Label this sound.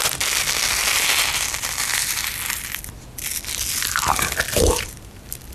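slime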